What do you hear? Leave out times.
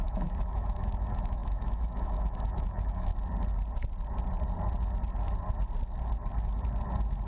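Steady rumble of wind buffeting the microphone and road noise from a bicycle rolling along at speed, with faint scattered clicks.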